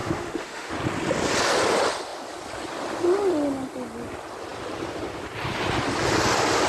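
Small waves washing up the beach in two surges, about two seconds in and again near the end, with wind rushing on the microphone.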